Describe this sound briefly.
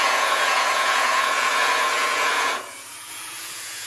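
Narrow belt sander (belt file) grinding primer off a steel bracket to bare metal for plug welding.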